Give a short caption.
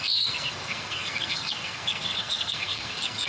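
A flock of five-week-old chicks peeping without pause, many short, high, falling cheeps overlapping.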